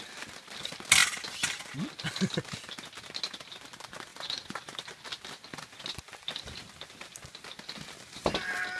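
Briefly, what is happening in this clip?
Scattered knocks, clicks and canvas rustling as a pop-up camper's support poles are pushed into place against the tent canvas.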